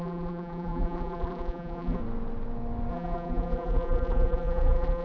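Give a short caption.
A 2023 Subaru BRZ's 2.4-litre flat-four with an aftermarket header, at full throttle and high revs, heard from inside the cabin.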